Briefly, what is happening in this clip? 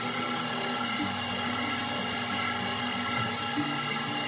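Bandsaw running, its blade cutting the rough shape of an axe handle out of a wooden board. Steady machine sound with a few held tones, shifting abruptly a couple of times.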